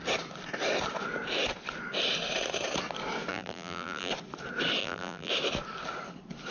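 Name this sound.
wood carving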